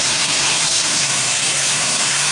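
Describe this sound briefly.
Pressure washer running continuously, its pump motor humming steadily under the hiss of the high-pressure water jet. Three short, slightly louder sounds break in along the way.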